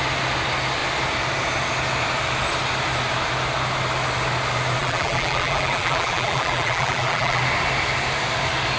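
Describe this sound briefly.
Steady machinery noise from an Airbus A350-900 on the apron.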